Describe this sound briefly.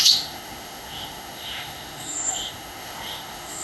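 A songbird singing loud phrases of rapidly repeated notes.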